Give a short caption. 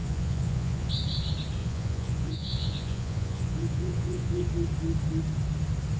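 Outdoor riverside ambience: a steady low rumble under a faint, steady high insect drone.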